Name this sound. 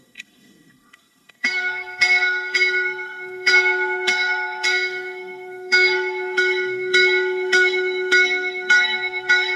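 church bell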